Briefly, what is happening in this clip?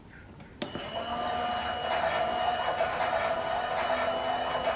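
Toy Klein Miele washing machine's small electric motor turning the drum in short reverse tumbles.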